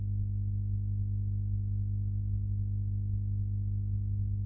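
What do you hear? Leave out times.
Steady low electrical mains hum, unchanging throughout.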